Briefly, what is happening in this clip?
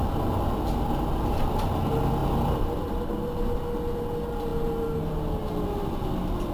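Iveco Urbanway 12 city bus running.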